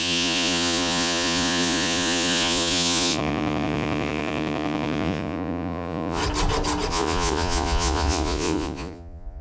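Wood lathe running with a steady motor hum while a tool rasps against the spinning red cedar, a loud dense hiss at first. In the last few seconds the rasping comes in quick regular strokes before it fades.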